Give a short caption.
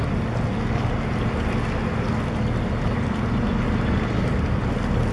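Steady low diesel drone of an inland motor tanker passing close by, with some wind rumble on the microphone.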